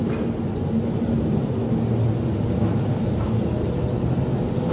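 Electric mine train rolling along the rails: a steady rumble of steel wheels on track with a low hum, from the 1948 electric mine locomotive and its cars.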